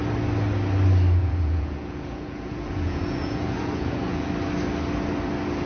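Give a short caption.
Cabin noise of an MTR Island Line M-Train braking into a station and coming to a stop, with steady electrical tones and a low hum that swells.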